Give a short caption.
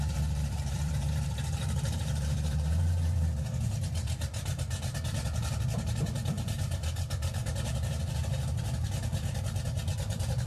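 Lowered square-body pickup truck's engine running loud through its exhaust, a deep rumble that swells and drops several times as the throttle is blipped.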